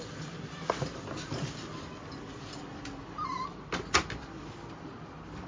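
A Chihuahua in a wire crate gives one short, wavering whine a little past halfway, amid scattered clicks and knocks, the sharpest just after the whine.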